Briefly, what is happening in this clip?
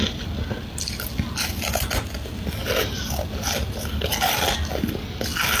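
Freezer frost being bitten and chewed close to the microphone.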